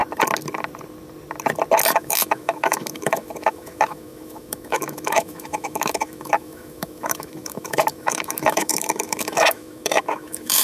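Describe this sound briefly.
Plastic LEGO bricks clicking and clattering as they are picked from a loose pile and pressed onto a baseplate: irregular sharp clicks, some in quick clusters, over a faint steady hum.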